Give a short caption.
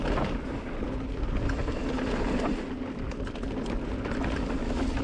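Mountain bike rolling fast down a dirt trail: a steady rush of tyres and wind on the mic, broken by frequent knocks and rattles as the bike goes over bumps.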